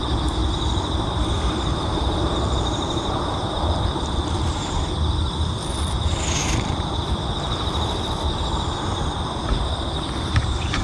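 A black-and-white cat purring close up while being stroked, a low steady rumble. A steady high trill runs behind it.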